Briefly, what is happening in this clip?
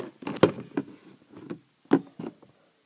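Irregular knocks, clicks and scrapes of a phone being handled inside a kitchen cupboard, bumping and rubbing against the cupboard panels and plastic food containers.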